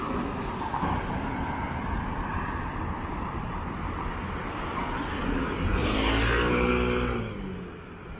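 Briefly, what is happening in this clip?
Street traffic: cars and scooters running on a city road.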